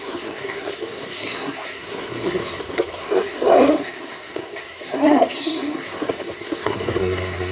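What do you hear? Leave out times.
Plastic toy bus pushed by hand across a tiled floor, its plastic wheels rolling and scraping.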